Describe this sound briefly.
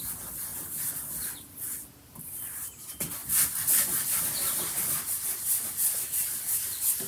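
French polishing rubber being rubbed back and forth over a shellacked wooden cabinet top.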